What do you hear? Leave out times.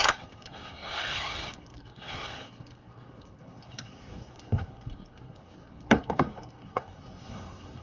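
Cordless impact driver with an 8 mm socket hammering in short bursts as it loosens transmission pan bolts.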